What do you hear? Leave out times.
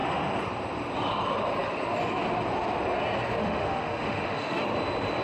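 Steady mechanical hum and hiss of running factory machinery, with a faint high steady tone over it.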